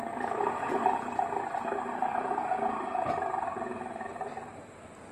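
A recorded dinosaur roar, one long rough growl, played at a long-necked dinosaur figure. It fades away about four and a half seconds in.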